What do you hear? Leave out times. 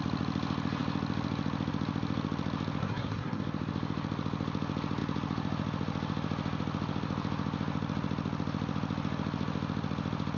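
Engine of a homemade circular sawmill running.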